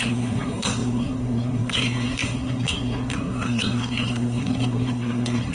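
A person chewing a mouthful of red snapper and sautéed cabbage, with scattered short wet clicks over a faint steady low hum.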